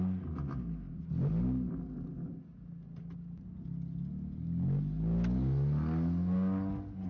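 Honda Civic's four-cylinder engine accelerating away from a stop, heard from inside the cabin: the revs climb and fall back a few times, then climb steadily through the second half.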